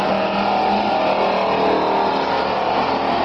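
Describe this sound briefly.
Engines of several demolition-race trucks running and revving together on a speedway track, loud and continuous, their pitches rising and falling as the trucks circle, with a few brief dips in level.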